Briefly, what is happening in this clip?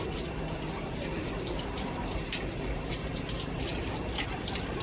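Water running from an outdoor tap and splashing in a plastic basin as things are washed by hand, with many small drips and splashes scattered throughout.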